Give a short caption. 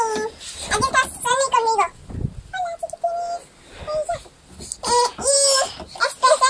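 A young girl's high-pitched voice in several drawn-out phrases without clear words, its pitch sliding up and down, with short pauses in between.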